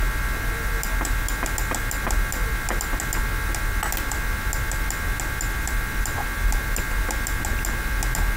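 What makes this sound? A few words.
clicking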